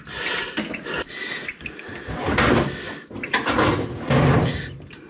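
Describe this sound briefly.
Ratchet wrench loosening the water pump bolts: a run of short ratchet clicks and metal clinks.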